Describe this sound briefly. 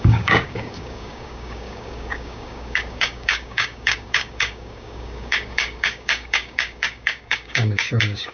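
Dead blow hammer tapping the handle pin back into a D.A.M. Quick 441N spinning reel, seating the pin.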